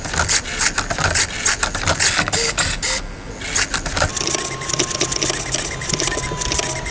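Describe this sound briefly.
Hobby servo motors of a Lego robot arm whirring in quick repeated bursts, with clicks, as the arm grips, flips and turns a Rubik's Cube.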